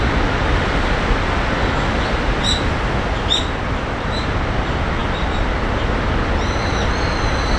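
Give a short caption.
Outdoor ambience: a steady rushing noise.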